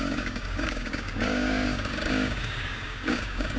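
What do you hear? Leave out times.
2015 Husqvarna TE300's single-cylinder two-stroke engine being ridden hard, its pitch rising and falling over and over with the throttle. Short knocks and clatter from the bike running over rough ground, with a low rumble of wind on the helmet camera.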